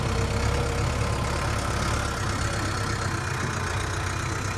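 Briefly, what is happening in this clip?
An engine idling steadily: a low, even hum.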